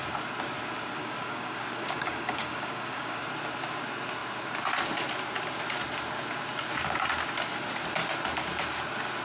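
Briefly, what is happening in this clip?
Computer keyboard keys tapped to step through a BIOS setup menu.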